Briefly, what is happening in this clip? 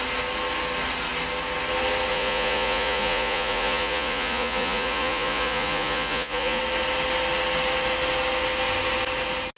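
Belt-driven wood lathe running steadily while a hand-held chisel scrapes and cuts a spinning wooden disc, with a hiss of cutting over the machine's hum.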